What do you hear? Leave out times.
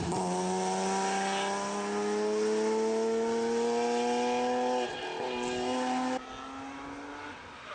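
BMW M3 E36 rally car's straight-six engine at full throttle, its pitch climbing hard and dropping back at each gear change as the car accelerates along the stage and passes.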